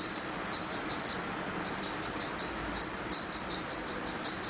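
High-pitched insect chirping, short chirps at about four to five a second, over a steady hiss.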